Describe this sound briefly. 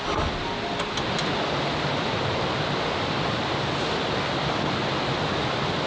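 Steady rushing outdoor ambience of a forest campsite, even and unbroken.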